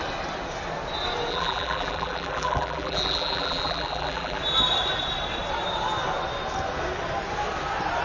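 Echoing hubbub of many voices from a crowded tournament hall, with a shrill, steady high tone sounding several times for about a second each.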